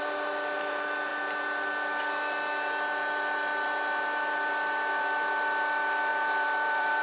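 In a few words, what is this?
machine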